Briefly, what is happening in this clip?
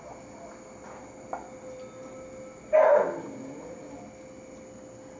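Crickets chirring steadily.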